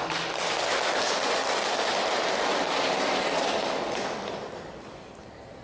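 Audience applauding, a dense patter of clapping for about four seconds that then dies away.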